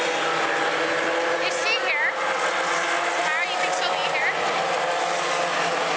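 IndyCar race cars' Honda V8 engines running at speed past the grandstand. Several cars' engine notes rise and then drop in pitch as they go by, over a steady din of many engines.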